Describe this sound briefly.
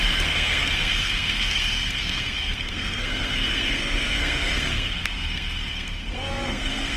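Can-Am Renegade 570 ATV's V-twin engine under way, rising in pitch as the throttle opens and dropping back several times, with a steady high whine underneath.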